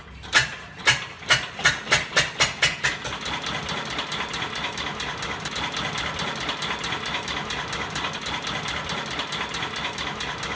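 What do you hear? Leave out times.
Miniature model tractor engine driving a toy sugarcane crusher through string belts. A few scattered clicks.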